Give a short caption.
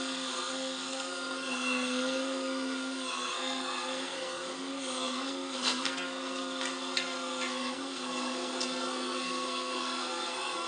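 Gravel carrier's deck grab crane running: a steady machine drone that rises and falls slightly in pitch and level as the grab is hoisted, swung and dumped, with a few sharp clanks.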